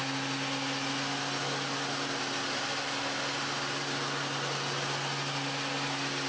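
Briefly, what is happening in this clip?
Vintage Hoover Caddy upright vacuum cleaner running as it is pushed back and forth over carpet: a steady motor hum over a broad rush of airflow.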